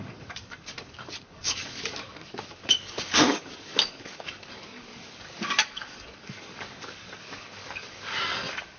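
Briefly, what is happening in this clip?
Household handling sounds as a refrigerator is opened and a beer bottle and glass are taken out and carried: scattered knocks, clinks and clicks.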